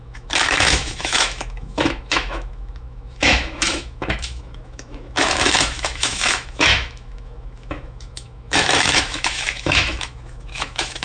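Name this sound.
playing cards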